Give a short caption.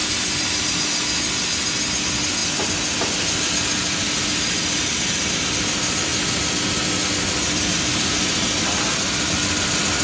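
Conveyor-fed wood resawing machine running and slicing a timber plank: a steady, loud mix of motor noise and saw hiss.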